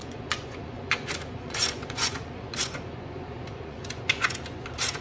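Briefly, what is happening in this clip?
Small hand ratchet clicking in short runs of a few clicks each, with pauses, as the screws holding a new filter to an automatic transmission's valve body are run down. A faint steady hum lies underneath.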